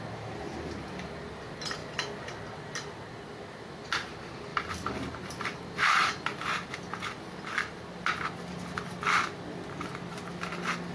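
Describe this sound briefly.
Handling noise close to the microphone: scattered small clicks and short rustles of clothing brushing near the camera.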